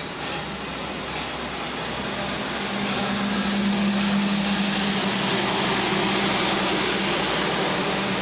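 Argo Parahyangan passenger train passing through the station: a steady rumble of wheels on rails with a low hum, swelling about two and a half to five and a half seconds in and then easing.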